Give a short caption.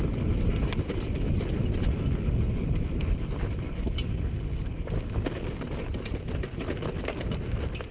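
Honda CRF450R's single-cylinder four-stroke engine running as the dirt bike rolls down a rocky track, a dense low rumble mixed with wind on the microphone and stones clicking under the tyres, slowly fading.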